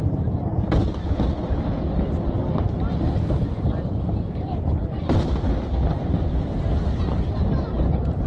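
Aerial firework shells bursting, heard from a distance: sharp bangs about a second in and again just after, and the loudest about five seconds in, over continuous low rumbling.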